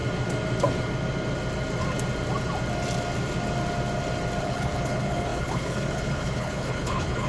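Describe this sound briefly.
Siemens Sysmex CS-2500 coagulation analyzer powered on and idle, its internal fans and pumps humming steadily with a few faint whining tones.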